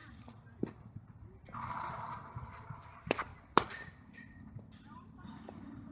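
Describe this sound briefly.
Cricket ball cracking off a bat.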